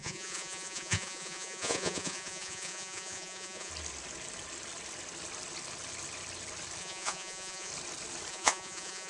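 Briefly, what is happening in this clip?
Beef and chorizo sizzling in a stainless steel pan.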